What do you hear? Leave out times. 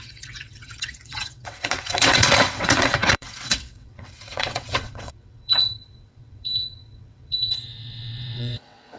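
Kitchen sounds in sequence.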